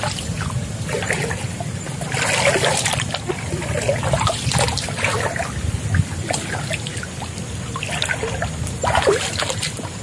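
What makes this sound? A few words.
water splashing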